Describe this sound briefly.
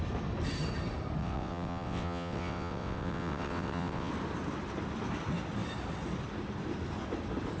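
Freight cars of a CSX manifest train (covered hoppers and tank cars) rolling past: a steady rumble of steel wheels on rail with clickety-clack over the joints and a few sharp clanks.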